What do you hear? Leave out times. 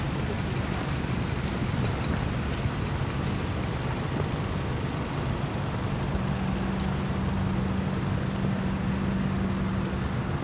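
Steady city road traffic: cars moving along a wet multi-lane street, with tyre hiss and a low steady engine hum.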